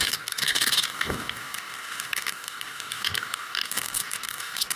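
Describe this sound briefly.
Hand ratchet with an extension clicking in runs, with short pauses, as small 8 mm screws are backed out.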